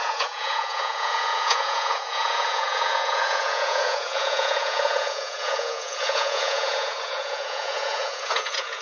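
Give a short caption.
JCB 3DX backhoe loader's diesel engine running steadily, with occasional sharp knocks and clatter as the machine works.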